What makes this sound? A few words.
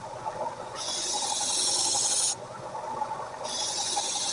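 blade filing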